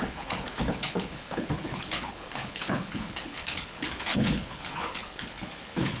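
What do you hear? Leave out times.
Pet dogs moving about: irregular quick clicks and scuffles, with a few louder low thumps.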